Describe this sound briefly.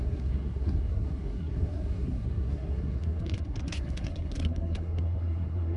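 Car sounds from a drive: a steady low engine hum with a few sharp clicks and knocks.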